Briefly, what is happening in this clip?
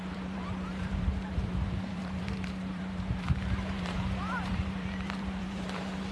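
Small waves washing onto a sandy shore, with wind buffeting the microphone and a steady low hum. Faint voices of people in the distance come through a couple of times.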